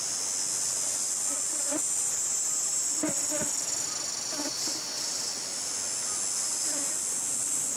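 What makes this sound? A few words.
insects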